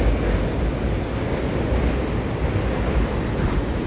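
Steady rushing noise from the open door of a moving train on a river bridge: wind on the microphone mixed with the train's running rumble.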